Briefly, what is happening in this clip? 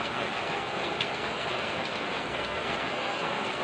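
Heavy rain falling steadily on tiled roofs and the ground: a dense, even hiss of rain with a fine patter of drops.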